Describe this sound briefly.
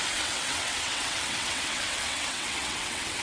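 Steady hiss of rain falling and of traffic on a wet road, with no rhythm or distinct events.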